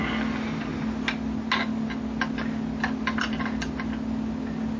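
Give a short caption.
Scattered light clicks and taps of a 3/16 Allen wrench turning the pistol-grip screw and of an AR-15-style rifle being handled.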